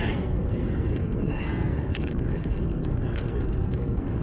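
Fishing reel and tackle ticking and rattling while a hooked redfish is fought on rod and reel from a kayak, over a steady low rumble.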